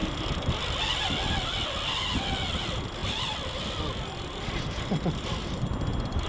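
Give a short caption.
Spinning reel's drag buzzing as a hooked salmon runs and pulls line off, over a steady low rumble.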